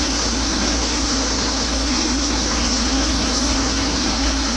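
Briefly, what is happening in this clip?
Excavator diesel engine idling: a steady, unchanging hum under an even hiss.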